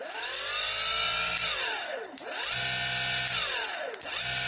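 Electric motor from a Bosch Rotak cordless lawnmower, running unloaded on its bare shaft and switched on and off by hand. It whines up to speed, holds steady, winds down and spins up again, starting three times in all.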